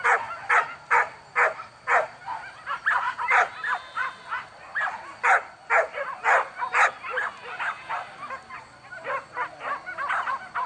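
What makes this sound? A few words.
dog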